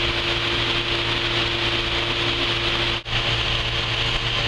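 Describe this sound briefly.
Hydraulic pump unit running steadily, driving the cylinder that pulls on a subsea swing bolt clamp in a pull test. It is a constant hum with a steady whine and hiss, broken by a few short gaps.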